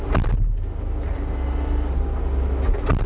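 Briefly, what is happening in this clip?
Skid steer engine running steadily under hydraulic load while the post pounder's hammer drives a wooden post.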